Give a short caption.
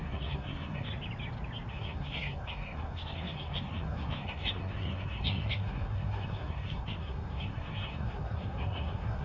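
Light-vented bulbuls chirping: a dense, continuous run of short, quick calls that overlap. Over them a thin steady high whine, and a low hum that swells and fades now and then.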